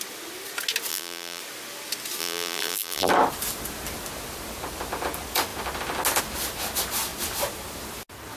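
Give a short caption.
Masking tape being pulled off the roll, torn and pressed along a surfboard's rail: scattered sharp ticks and short tearing sounds.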